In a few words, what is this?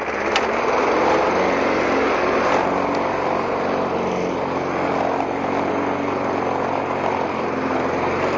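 lawn mower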